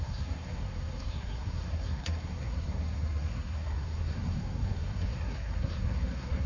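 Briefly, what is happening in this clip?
Outdoor field ambience.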